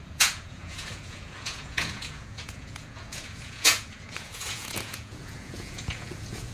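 Two sharp knocks about three and a half seconds apart, with a couple of fainter taps between them, over low background noise.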